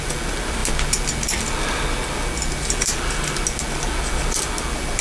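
Light metal clicks of a tiny folding canister stove's pot-support arms being folded up by hand: a few sharp ticks scattered over several seconds, the loudest about three seconds in.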